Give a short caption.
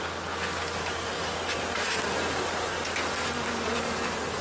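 Honeybees buzzing over an open hive, a steady hum, with a few light clicks and knocks as wooden hive frames are shifted and lifted.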